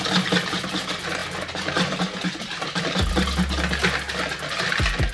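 Wire balloon whisk beating eggs and sugar in a mixing bowl: a quick, even rhythm of wire strokes, several a second, clicking against the bowl. A low steady hum comes in about three seconds in.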